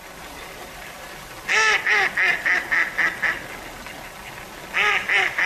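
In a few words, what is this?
duck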